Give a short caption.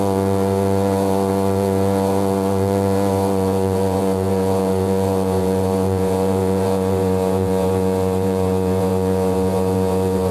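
Small 3 hp boat engine running steadily at cruising speed, one even engine note whose pitch sags slightly through the stretch as the boat slows a little.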